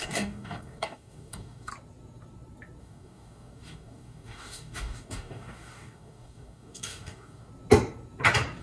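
Metal jar lifter clinking and knocking against glass canning jars and the aluminium pressure canner as hot quart jars are lifted out: scattered light clicks, with two louder knocks near the end.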